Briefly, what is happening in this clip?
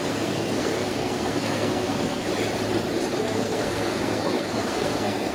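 Steady drone of a ferry's engine under way, a constant low hum with an even rushing noise over it.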